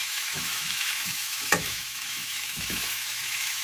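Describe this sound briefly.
Broccoli, carrots and onion sizzling in a hot wok as they are stir-fried, a steady hiss with a few short scrapes and clicks of the spatula against the pan.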